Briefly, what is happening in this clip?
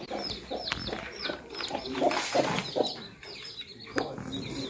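Domestic fowl clucking.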